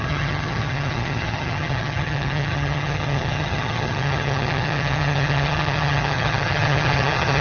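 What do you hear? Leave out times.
Engine of a bale squeeze loader running under working load while loading hay bales.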